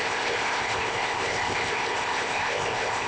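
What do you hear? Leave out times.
Steady mechanical noise of machinery running.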